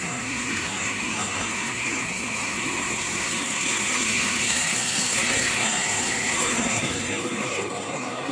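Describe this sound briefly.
Small electric motors and gearboxes of 1/10-scale RC crawler trucks whining as they drive over dirt, the pitch shifting with throttle, over a noisy outdoor hiss.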